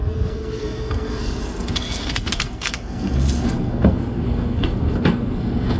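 A few light clicks and rattles over a steady low hum.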